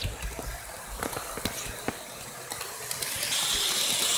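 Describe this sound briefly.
Model train running on its track close to the microphone, with scattered clicks and rattles.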